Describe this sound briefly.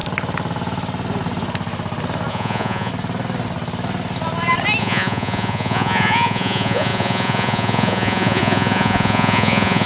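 The small engine of a SKYGO cargo motor tricycle running as it drives along.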